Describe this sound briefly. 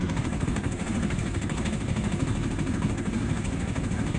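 Engine of a small wooden boat running steadily under way, one even drone.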